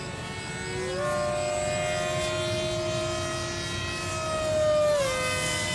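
Radio-controlled model airplane's propeller and motor whining overhead. The pitch steps up about a second in, then the sound grows louder and drops sharply in pitch near the end as the plane passes by.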